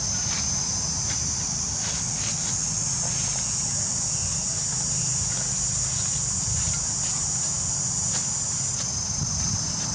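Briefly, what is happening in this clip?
Steady, high-pitched chorus of insects that shifts in pitch a few times. Faint scattered scrapes and knocks of a metal spade digging into dry, leaf-strewn soil sound under it.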